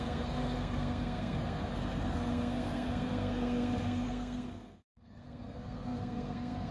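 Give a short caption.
Forage harvester and tractors running steadily while chopping corn: a loud, even drone with a steady low hum.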